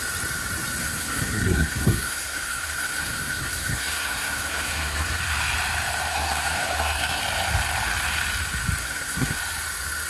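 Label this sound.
shower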